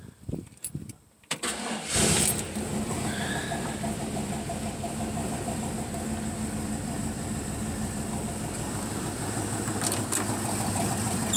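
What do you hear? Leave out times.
Customized 1951 Ford Custom convertible's engine cold-starting: a few faint clicks.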